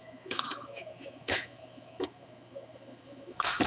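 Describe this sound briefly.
Sharp metal clicks and short scrapes of a pin spanner wrench being fitted and shifted on the threaded retaining nut of a Celestron CG-4 mount's right ascension axis as the nut is worked loose.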